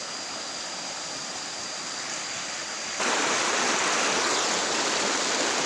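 Shallow stream rushing over rocks in a steady flow. About two and a half seconds in it suddenly becomes louder and brighter, as the sound switches to close-up rapids.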